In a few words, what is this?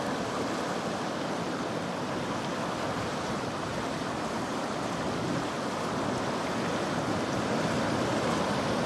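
ocean surf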